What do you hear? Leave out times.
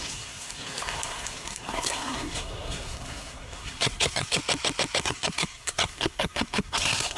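Airsoft gun firing in rapid automatic bursts.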